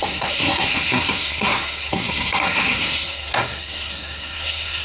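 Diced potatoes sizzling as they fry in oil and spice paste in a metal pot, with a wooden spoon scraping and knocking against the pot as they are stirred; one sharper knock comes about three and a half seconds in. The potatoes are being fried (bhuna) to cook off the raw taste of the ginger-garlic and spices.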